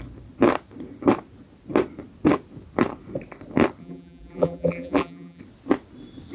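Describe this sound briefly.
Close-up crunching and chewing of dry edible clay chunks in the mouth.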